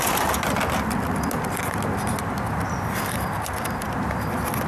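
Aluminium foil crinkling as hands unwrap a cooked foil packet: quiet, scattered crackles, busier in the first couple of seconds and then sparse.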